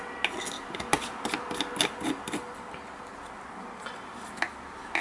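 Light clicks and taps from handling a small plastic cup and a bottle of edge paint: a quick run of a dozen or so taps in the first half, then a couple more near the end.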